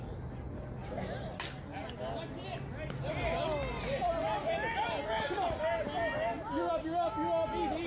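A slowpitch softball bat hitting the ball, one sharp crack just under one and a half seconds in, followed by several players and spectators shouting and yelling over one another as the ball is fielded.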